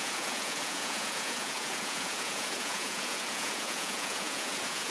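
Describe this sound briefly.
Small creek waterfall cascading over rocks close by: a steady, unbroken rush of splashing, churning water.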